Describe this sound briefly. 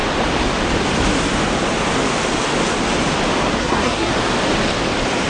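Steady rush of wind and breaking surf.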